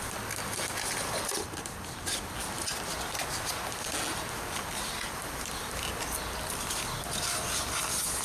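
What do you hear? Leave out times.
Scattered small clicks and rustles of hands handling taped electrical wiring and a plastic connector at a lawn mower's battery pack, over a steady faint background noise.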